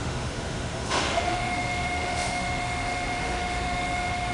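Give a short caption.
Machine-shop machinery running.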